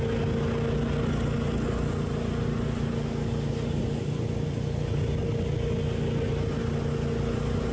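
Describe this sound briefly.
Tow boat's engine running steadily at towing speed, an even drone that holds its pitch, with the hiss of the boat's wake and spray underneath.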